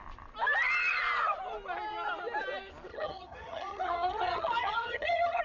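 A woman's short, loud scream of fright about half a second in, set off by a person hidden in a bush disguise, followed by several people laughing and talking excitedly.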